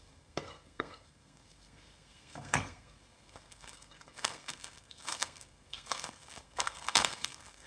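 Plastic cling wrap crinkling and crackling as it is stretched over a bowl and pressed by hand onto the surface of custard, with a louder rip of the film about a third of the way in and dense crinkling from about halfway.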